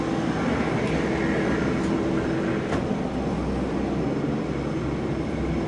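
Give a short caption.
Steady cabin noise inside a JR Shikoku 2000 series diesel express railcar.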